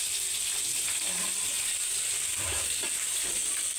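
Steady sizzle of food frying in hot oil in a pan, with a few light knocks of a ladle against the pan about two and a half seconds in.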